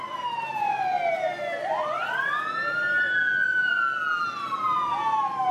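Two or more police motorcycle sirens wailing out of step with each other. Each sweeps slowly down in pitch for about two seconds, then quickly back up, repeating every four to five seconds.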